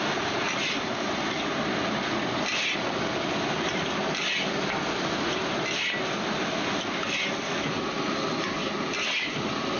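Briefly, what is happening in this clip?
Fried rice being stir-fried in a wok: a steady sizzle.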